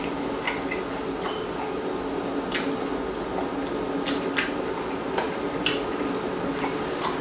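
Close-miked eating sounds of cheese-sauce-covered Korean fried chicken being pulled apart and chewed: scattered wet smacks and sharp clicks, a second or so apart, over a low steady hum.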